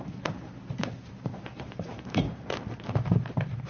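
Irregular soft thumps and taps of a kitten's paws on carpet as it pounces on a toy ball and scampers after it. The heaviest thumps come in the second half.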